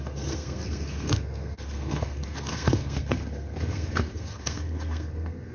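A cardboard shipping box being handled and opened by hand: irregular taps, scrapes and rustles of the cardboard, and bubble wrap rustling as the contents are touched near the end, over a steady low hum.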